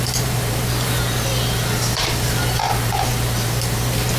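Clicks from working a computer mouse and keyboard: a faint click near the start, then a sharp click about two seconds in followed by two softer ones, over a steady low hum.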